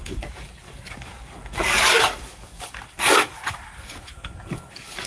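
Two short rasping scrapes, about a second apart, of wet cement mortar being scraped up and worked on a concrete floor for laying hollow blocks, with faint small knocks in between.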